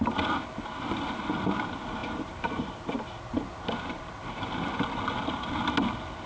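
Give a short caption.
Sewer inspection camera and its push cable being fed down a drain line: irregular knocks and scrapes as it works along the pipe, over a steady hum.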